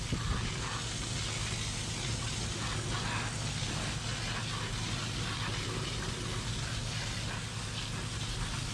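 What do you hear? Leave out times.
High-pressure drain jetter at work: a steady hiss of water jetting through the drain over the even hum of the jetter's engine.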